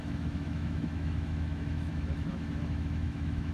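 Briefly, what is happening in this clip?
A vehicle engine idling steadily, a low, even hum.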